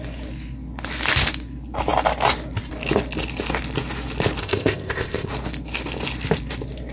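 Crinkling and rustling of a diamond-painting kit's plastic packaging and coated canvas as it is handled and unrolled, in irregular crackles with the loudest rustle about one and a half seconds in.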